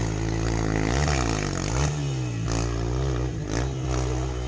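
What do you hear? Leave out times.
Off-road motorcycle engine revving up and dropping back again and again.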